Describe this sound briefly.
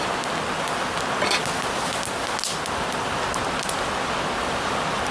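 Wood campfire crackling with many sharp pops over the steady rush of river water.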